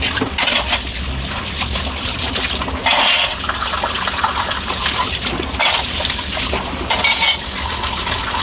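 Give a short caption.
Tap water running into a stainless-steel sink while steel cutlery, tongs and plates are rinsed by hand, with frequent metallic clinks and clatters as the steel utensils knock together.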